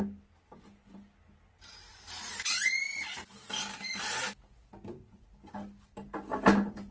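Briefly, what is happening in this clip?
Wooden boards knocking and clattering as they are handled and set down on a wooden workbench.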